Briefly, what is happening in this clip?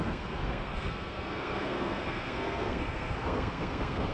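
Wind buffeting an action camera's microphone, with tyre and road noise, while riding an e-bike along a street. A steady thin high whine runs through it.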